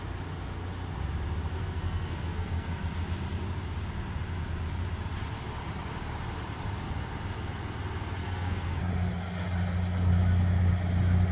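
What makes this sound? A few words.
diesel engine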